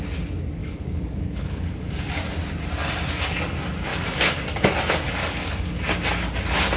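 Soft handling rustle and a few light clicks as a stretchy fabric wig band is pulled around the head and tied at the back, over a steady low hum.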